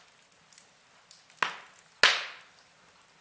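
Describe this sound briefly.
Wood fire burning in an open fireplace: logs crackling and popping in sharp, irregular snaps over a faint steady hiss.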